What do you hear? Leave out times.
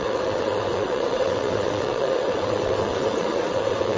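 Steady hiss of an amateur radio transceiver's receiver, with a faint low hum under it, while the operator listens for a reply between calls.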